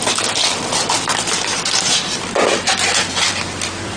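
Foil wrapper on a chocolate surprise egg crinkling and crackling in small irregular clicks as it is unwrapped by hand, with one sharper snap about two and a half seconds in.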